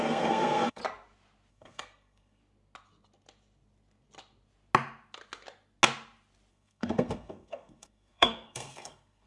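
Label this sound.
coffee grinder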